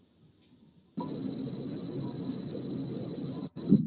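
A steady, noisy hum with a thin high whine running through it, starting abruptly about a second in and cutting off suddenly near the end.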